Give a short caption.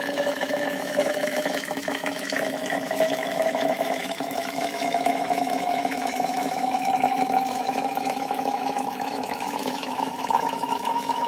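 Plastic packaging crinkling, with one sharp click.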